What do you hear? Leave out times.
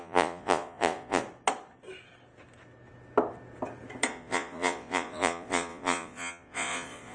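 Hammer blows on a copper pipe brace with flattened ends, driving it tight between floor joists.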